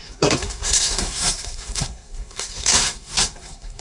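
Hands opening a sealed cardboard trading-card box: a series of short crinkles and scrapes as the wrapping and lid are worked open.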